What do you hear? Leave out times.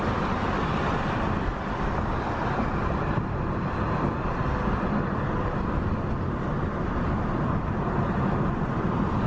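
Steady road and engine noise of a moving car, heard from inside as it drives along a freeway: a dense, even rumble.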